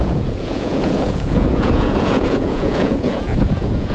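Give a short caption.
Wind rushing over the microphone of a camera moving fast down a ski slope, with snowboards scraping over packed snow.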